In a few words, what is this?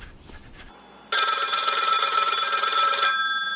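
telephone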